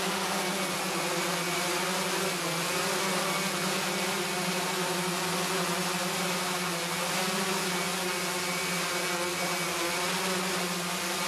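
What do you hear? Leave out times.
A quick series of beeps.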